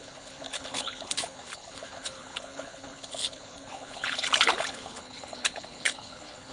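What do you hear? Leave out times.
Forest insects droning in a steady high tone, with short splashes and knocks of hands working in shallow stream water scattered throughout.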